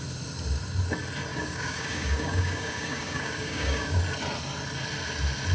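Gas welding torch flame hissing steadily while a patch is welded onto a motorcycle muffler with a filler rod. Underneath, a low double pulse repeats about every second and a half.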